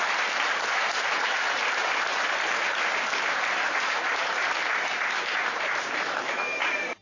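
Crowd applauding steadily, a dense clapping that cuts off abruptly near the end. A brief pitched tone sounds right at the start.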